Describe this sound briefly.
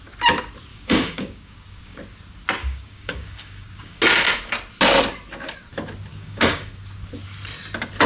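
Scattered clicks, taps and knocks of hand work as an LED tail light assembly is pressed and fastened into a vehicle's rear corner.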